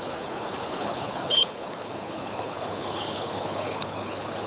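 Outdoor woodland ambience: a steady rushing noise, with one short, loud, high-pitched chirp about one and a half seconds in and fainter chirps near the end.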